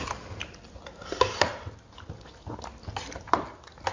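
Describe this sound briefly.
Spoons and forks clinking and scraping on ceramic plates while people eat, in irregular sharp clicks.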